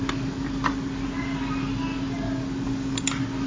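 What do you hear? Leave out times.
Computer mouse clicking: a few single sharp clicks.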